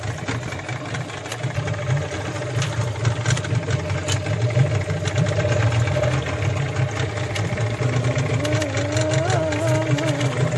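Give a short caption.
Fishing boat's engine idling with a steady low rumble.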